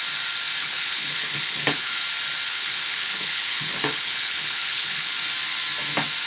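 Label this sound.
toy motor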